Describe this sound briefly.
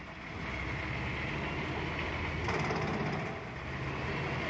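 Truck-mounted Pezzolato drum wood chipper running under load, chewing through logs fed in by a crane grapple: a steady machine drone with crunching and splintering wood.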